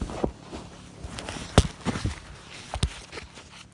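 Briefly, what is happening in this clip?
Rustling and bumping of sleeping-bag and tent fabric as someone moves about in a tent.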